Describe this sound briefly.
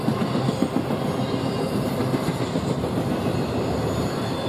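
Freight train of empty intermodal flatcars and well cars rolling past at speed: steady wheel-on-rail noise.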